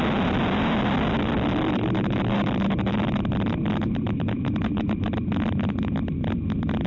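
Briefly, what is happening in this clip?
Onboard sound of a dirt-track modified race car's V8 running hard, loud, with wind and track noise over the camera microphone.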